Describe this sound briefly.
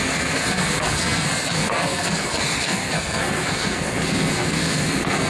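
Steam locomotive working along the line: a continuous hiss of steam over a steady low rumble, with frequent clanks and knocks.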